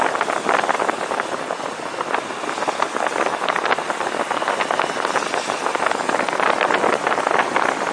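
Car driving along a city road: steady road and traffic noise, with wind buffeting the camera's microphone in rapid, irregular crackles.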